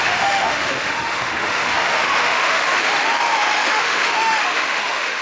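A crowd applauding with faint cheering, fading out near the end.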